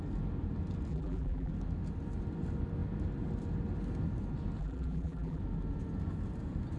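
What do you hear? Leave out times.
Airbus A320 cabin noise on final approach and landing: a steady rush of airflow and jet engines with a whine whose pitch sags.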